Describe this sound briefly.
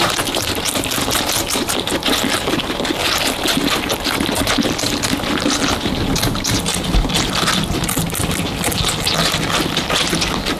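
Guinea pigs biting into and chewing watermelon flesh: a dense, irregular run of small wet crunching clicks.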